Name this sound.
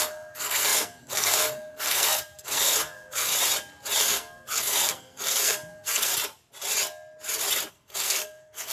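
crosscut saw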